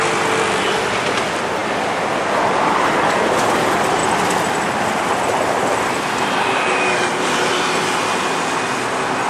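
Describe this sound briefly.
City road traffic passing alongside: a steady rush of car tyres and engines that swells as vehicles go by.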